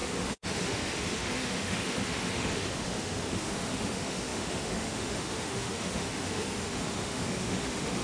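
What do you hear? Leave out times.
Waterfall pouring into a rock pool: a steady, even rush of falling water.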